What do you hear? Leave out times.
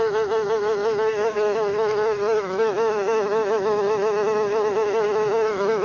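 Housefly buzzing in flight: a steady drone whose pitch wavers constantly.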